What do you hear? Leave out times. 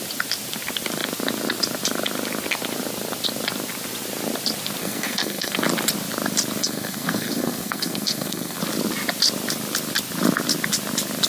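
A black cat purring faintly while it sucks on a person's ear, with many small wet sucking clicks over the purr.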